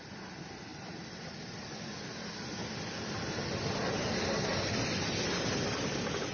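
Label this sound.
steam locomotive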